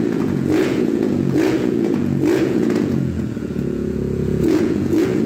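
Small drag-race-tuned street motorcycle engine running, its pitch rising in short repeated blips about once a second. It settles to a steadier, slightly quieter note for about a second near the middle, then blips again.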